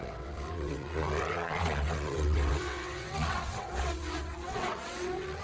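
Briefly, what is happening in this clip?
Electric Goblin 700 RC helicopter flying aerobatics. Its rotor and drivetrain run with a heavy low drone, and a whine that swoops up and down in pitch again and again as the load and head speed change.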